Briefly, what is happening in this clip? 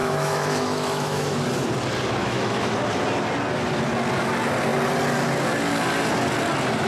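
Several IMCA stock cars racing, their V8 engines revving up and down through the turns, with several engine notes overlapping.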